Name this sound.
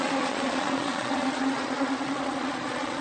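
race car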